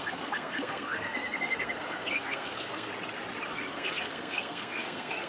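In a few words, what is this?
waterfall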